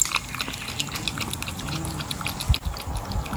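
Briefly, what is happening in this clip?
Stray cat lapping cat milk from a bowl: a faint, quick run of wet clicks from the tongue.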